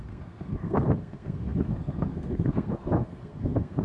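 Wind buffeting the microphone: an uneven low rumble that swells in gusts, loudest about one second and again about three seconds in.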